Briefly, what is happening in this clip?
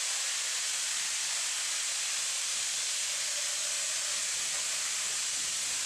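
Steady loud hiss of escaping steam from a rebuilt Bulleid Battle of Britain class steam locomotive and its train pulling away.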